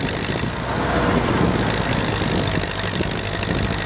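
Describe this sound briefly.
Ford 2N tractor's four-cylinder flathead engine running under a homemade front-end loader.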